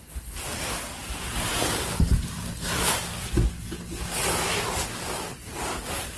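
Rustling and rubbing of a handheld phone being moved about, with two dull low thumps about two and three seconds in.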